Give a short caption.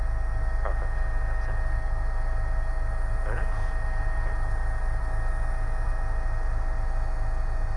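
Cabin noise of an AW119 Koala helicopter in flight: a steady low drone of the rotor and Pratt & Whitney PT6B-37A turboshaft, with steady high whines from the engine and gearbox.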